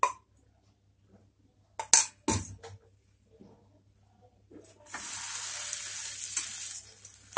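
A few sharp knocks of kitchen utensils about two seconds in, then desi ghee sizzling on a hot tawa as a sandwich is laid in it. The sizzle starts about five seconds in and fades after about two seconds.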